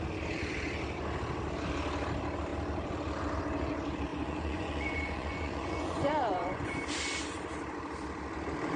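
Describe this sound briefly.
A city bus's engine running close by with a steady low rumble.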